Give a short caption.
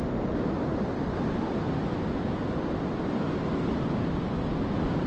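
Steady wash of ocean surf breaking along a sandy beach, mixed with wind rushing over the microphone.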